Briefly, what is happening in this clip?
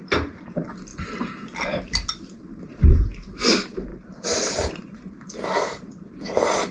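People slurping instant noodles and broth from bowls with chopsticks.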